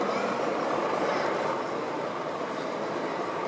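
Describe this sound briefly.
O gauge model train, a pair of Class 37 diesel locomotive models hauling a rake of steel wagons, running past with a steady noise of wheels on the track.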